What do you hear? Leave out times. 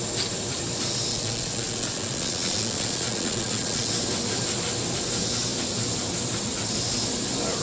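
Insects chirping steadily in the background.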